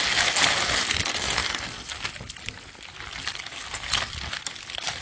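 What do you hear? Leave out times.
Scattered crackles and crunches of ice on thickly iced surfaces during freezing rain.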